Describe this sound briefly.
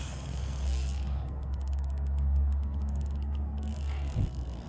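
Spinning reel clicking and whirring in short runs of rapid clicks as a hooked trout is played and reeled in. Wind rumbles on the microphone underneath.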